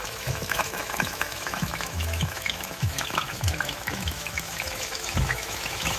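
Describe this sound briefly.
Seasoned snapper frying in preheated oil: a steady sizzle full of small crackles and pops.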